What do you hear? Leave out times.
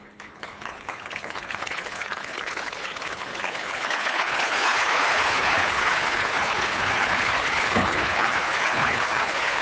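Audience applauding in a hall.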